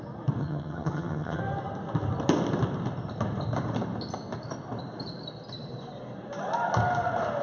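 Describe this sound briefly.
Basketball game sounds in a gym: a ball bouncing on the hardwood court in repeated knocks, with voices of players and spectators calling out around it.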